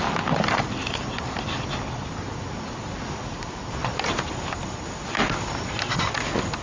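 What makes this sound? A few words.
footsteps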